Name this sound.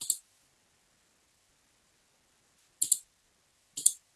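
computer mouse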